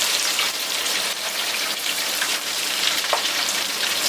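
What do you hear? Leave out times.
Small whole crabs deep-frying in a pot of hot oil: a steady crackling sizzle with scattered small pops.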